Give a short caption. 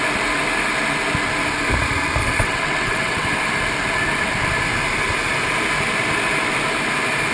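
Steady in-flight cockpit noise of a MiG-29UB: the hum of its twin RD-33 turbofan engines mixed with the rush of air over the canopy, with a few faint knocks.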